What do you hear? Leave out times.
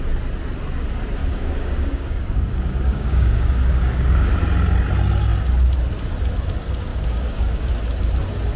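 Busy city-street traffic: cars driving past in a continuous wash of engine and tyre noise.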